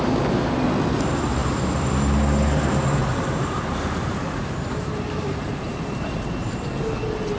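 Steady city street traffic noise from passing cars and buses. A low rumble swells briefly about two to three seconds in.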